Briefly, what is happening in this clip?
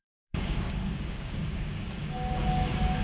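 Steady low rumble of cabin noise inside an Airbus airliner, heard from a passenger seat.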